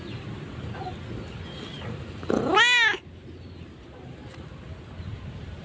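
A cat meows once, about two and a half seconds in: a single loud meow of under a second that rises and then falls in pitch.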